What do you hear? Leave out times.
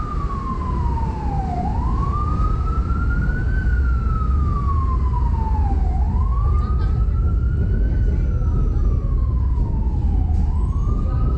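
Emergency vehicle siren wailing.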